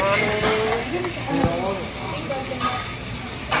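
Voices talking around a restaurant table over a steady sizzling hiss, with two sharp clicks, one just after the start and one about one and a half seconds in.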